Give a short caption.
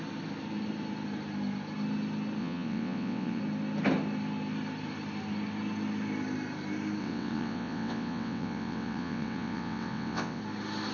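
Supercharged Nissan 350Z's 3.5-litre VQ35DE V6 with a Vortech supercharger, idling steadily with an even low hum and no revving.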